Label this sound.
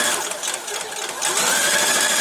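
sewing machine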